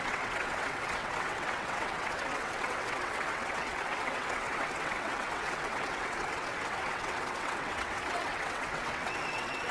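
Concert-hall audience applauding steadily, with a whistle rising near the end.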